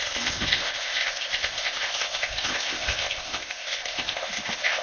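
Chicken wings sizzling and crackling as they fry in hot oil in a pan, with a few soft knocks of a knife on a wooden cutting board.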